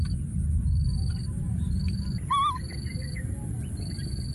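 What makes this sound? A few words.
monkey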